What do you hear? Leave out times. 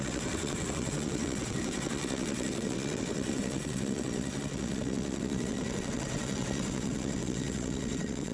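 Royal Air Force Chinook tandem-rotor helicopter departing, its rotors and twin turboshaft engines running loud and steady as it lifts off and climbs away overhead. Faint high whining tones sit above the deep rotor noise.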